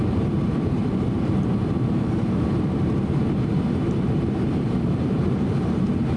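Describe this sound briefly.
Steady low rumble of jet engines and airflow inside the cabin of a Boeing 767-300 airliner descending on final approach, with a faint thin whine in the background.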